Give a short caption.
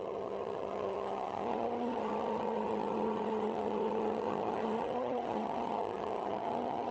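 A 50 hp two-stroke outboard with a water-jet unit, running hard close by as it drives an inflatable boat up a shallow river.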